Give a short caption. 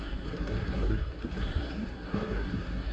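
Wind buffeting the microphone of a mountain bike ride on a dirt trail, with the bike rattling and scattered clicks and knocks as it rolls over bumps.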